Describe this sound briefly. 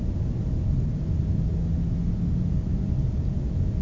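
Low, steady rumbling noise with a faint steady hum above it.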